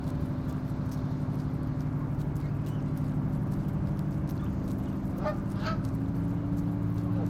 Geese at Gas Works, Wallingford, Seattle, WA, USA - Geese eating grass
About fourty or so Canada Geese pulling up young shoots of grass as they slowly make their way toward me. Boats motoring past, air traffic, a cyclist, crows and various unidentified birds.
Sony PCM D50